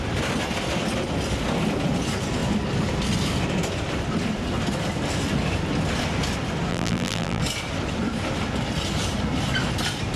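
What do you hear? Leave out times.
Empty gravel hopper wagons of a freight train rolling past, their wheels clattering steadily over the rails with a continuous rumble.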